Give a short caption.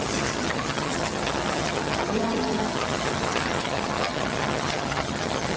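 Steady, dense rushing noise of water with scattered crackles and clicks.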